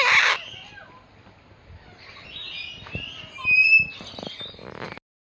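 Goffin's cockatoo giving one loud, harsh call about half a second long, then softer chirps and whistles a few seconds later. The sound cuts off suddenly about five seconds in.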